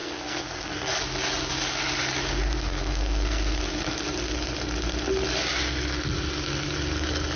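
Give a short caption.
Chicken breast strips sizzling as they fry in an enamelled cast-iron pot, with a wooden spoon stirring and scraping through them over a steady low hum.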